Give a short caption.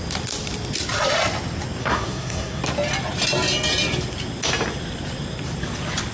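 Steel dishes, bowls and utensils clinking and knocking at irregular intervals, some strikes ringing briefly, over a steady low background.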